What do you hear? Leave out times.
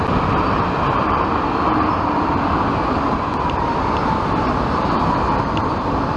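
NS VIRM double-deck electric train passing close at speed.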